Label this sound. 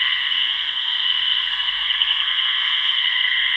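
sound design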